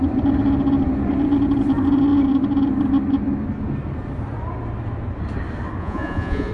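Tokyo Metro 03 series chopper-controlled motor car running, heard from inside the car: a steady hum that fades out about three seconds in, leaving the low rumble of the wheels on the rails.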